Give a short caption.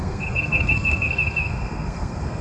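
Riverbank outdoor ambience.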